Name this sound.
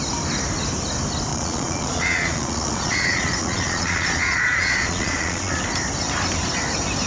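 bird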